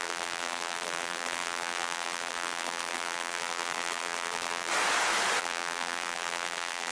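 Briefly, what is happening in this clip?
A steady, even rushing hiss with no distinct sounds standing out.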